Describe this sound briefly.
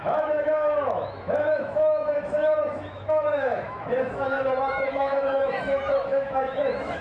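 A man's voice calling a BMX race in Spanish, with a steady tone running underneath.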